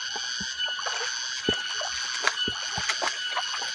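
Water trickling along a small irrigation channel, with irregular soft thumps of footsteps on the wet path beside it and a steady high-pitched drone in the background.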